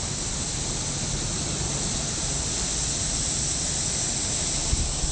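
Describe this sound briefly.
Hurricane wind and driving rain: a steady rushing noise with a high hiss, and low rumbling of wind buffeting the microphone.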